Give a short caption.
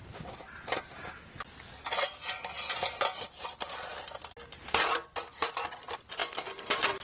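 Camp gear being handled and packed away by hand: an irregular string of clinks, clatters and knocks from metal cookware, utensils and the panels of a folding camp table.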